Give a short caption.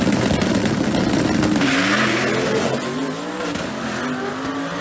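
Turbocharged or supercharged fourth-generation Chevrolet Camaro drag car launching at full throttle, the engine running hard and climbing in pitch through gear changes as it pulls away down the strip.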